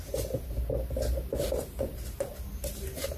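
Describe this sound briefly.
A spatula stirring thick cake batter inside a plastic blender jar: faint, irregular soft scraping and tapping against the jar's sides.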